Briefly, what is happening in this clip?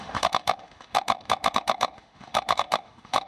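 Paintball markers firing in quick strings of shots.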